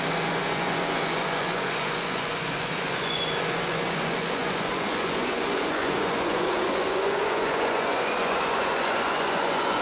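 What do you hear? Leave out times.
R68 subway train standing at a station platform, its equipment giving a steady hum.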